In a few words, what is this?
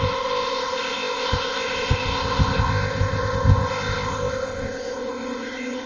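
quadcopter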